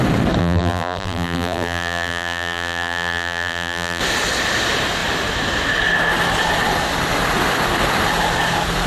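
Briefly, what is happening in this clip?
Wind rushing over the microphone with engine and tyre noise from a Kawasaki Versys motorcycle riding at road speed, with a steady high whine in parts.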